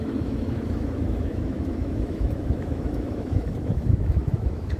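A car's engine and tyres making a low rumble as it drives slowly past, with wind buffeting the microphone in gusts from about three and a half seconds in.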